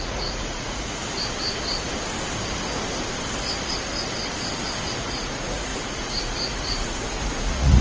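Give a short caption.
Crickets chirping in the background: a high-pitched chirp repeating over and over.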